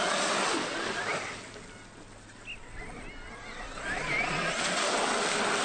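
Traxxas X-Maxx electric RC monster truck running through water: a brushless motor whine that rises and falls in pitch over splashing, in two bursts with a lull about halfway through.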